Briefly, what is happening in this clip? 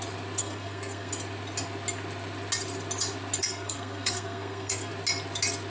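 A metal fork scraping and tapping against a china plate as tuna is pushed off it into a pan.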